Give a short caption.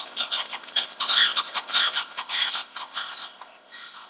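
Domestic geese honking.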